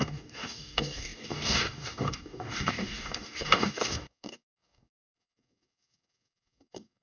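A 19 mm open-end wrench clinking and scraping on a hydraulic hose fitting of the excavator's swivel joint: a quick, irregular run of small metallic clicks and knocks that cuts off abruptly a little over three and a half seconds in, with one faint click near the end.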